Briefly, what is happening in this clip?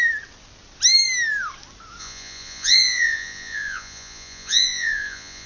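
A young kitten meowing over and over, five high calls in a row.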